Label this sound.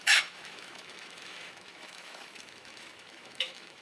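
torch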